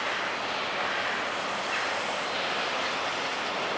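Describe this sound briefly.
Steady rushing noise of an inland motor cargo ship passing close by on the canal.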